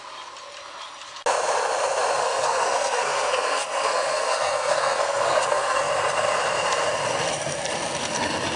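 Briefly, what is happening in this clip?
G-scale garden-railway steam locomotive running on its track: a steady whine with fine clicking of wheels over the rails.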